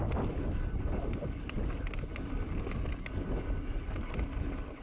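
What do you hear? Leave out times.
Mountain bike rolling over slickrock sandstone.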